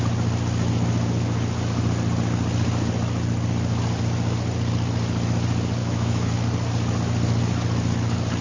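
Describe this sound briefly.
A 27 ft cabin cruiser's 50 HP diesel engine running at a steady speed, heard on board, with the rush of the stern wash.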